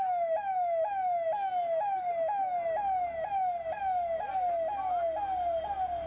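Police vehicle siren sounding loudly in a fast repeating cycle, each cycle jumping up in pitch and sliding back down, about two a second.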